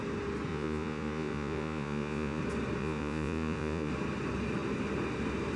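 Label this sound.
forestry harvester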